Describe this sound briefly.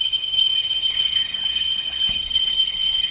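Chorus of rainforest insects after rain: several overlapping steady high-pitched drones at different pitches.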